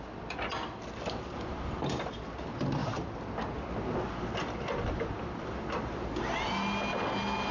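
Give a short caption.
Steel transformer cores from HID light ballasts being broken apart for their copper: repeated sharp cracks and bangs as the welds break, loud throughout.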